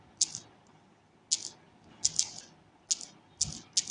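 Key taps on a smartphone's on-screen keyboard: short, sharp ticks, one per key press, spaced irregularly and coming quicker near the end.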